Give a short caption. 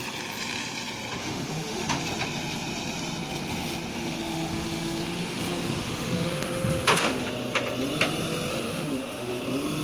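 Side-loader garbage truck's diesel engine running as the truck moves slowly along the street.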